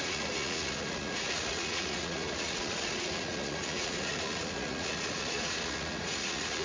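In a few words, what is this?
freight train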